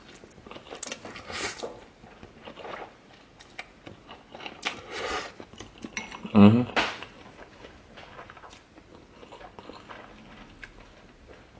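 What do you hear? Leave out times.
Someone eating spicy instant ramen with chopsticks: irregular slurps and chewing, with chopsticks knocking against the bowl. Sniffles come in among them, from a nose running with the spice.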